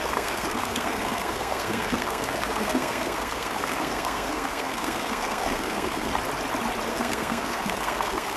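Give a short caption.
A small river running steadily, an even rush of flowing water.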